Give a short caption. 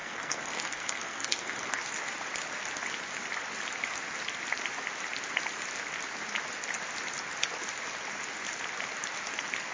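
Rain falling into a shallow puddle, a steady dense patter of drops splashing on the water and raising bubbles.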